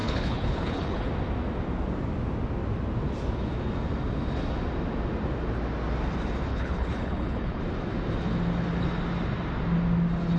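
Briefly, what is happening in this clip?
City street traffic: a steady rumble of engines and tyres.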